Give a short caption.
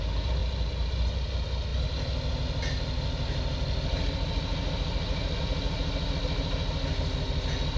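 Heavy diesel earthmoving engine working hard.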